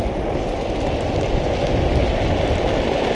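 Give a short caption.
Steady rushing noise of riding downhill on a drift trike: wind buffeting the camera microphone and the hard plastic rear wheels rolling on asphalt, with a few faint ticks.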